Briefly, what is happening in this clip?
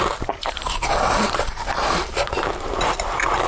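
Close-up crunching and chewing of a block of shaved ice topped with passion fruit pulp: repeated bites breaking the ice, with a dense, continuous crackle.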